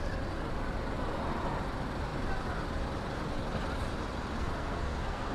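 City street ambience: a steady wash of road traffic noise with a low rumble.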